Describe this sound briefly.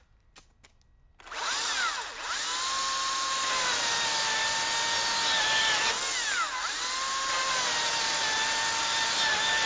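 Makita XGT 40V 18-inch cordless chainsaw running at full speed and cutting through a wooden 4x4 post.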